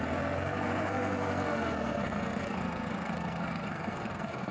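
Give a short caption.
Massey Ferguson 385 tractor's diesel engine running under load, its pitch rising and falling as the front loader scoops and lifts soil.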